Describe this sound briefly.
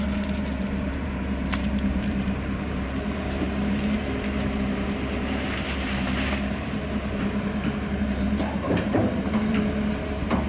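Hyundai R245LR Smart Plus long-reach excavator's diesel engine running steadily while the bucket digs into rocky soil at the bottom of a well pit.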